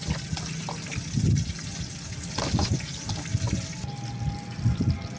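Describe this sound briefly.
Hands tossing raw potato strips coated in wet masala in a steel bowl: a soft, wet rustling with a few sharp clicks. Irregular low rumbles run underneath.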